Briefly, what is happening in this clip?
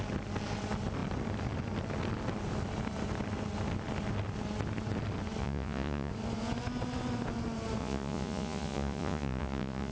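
DJI Phantom 2 quadcopter's electric motors and propellers buzzing steadily, heard up close from the drone itself, with wind noise on the microphone.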